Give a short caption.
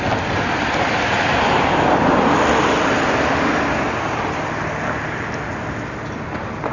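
A vehicle passing by.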